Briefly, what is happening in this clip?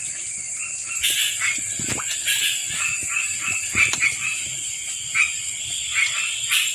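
Frogs calling at night in a swamp: many short croaking notes in quick series, overlapping in a chorus, over a steady high-pitched drone.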